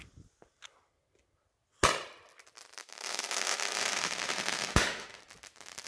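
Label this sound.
Roman candle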